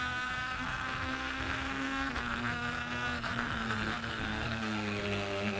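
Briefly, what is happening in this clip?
Onboard sound of an open-cockpit race car's engine at racing speed.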